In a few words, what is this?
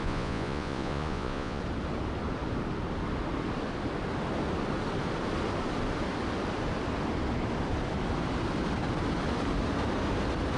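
surf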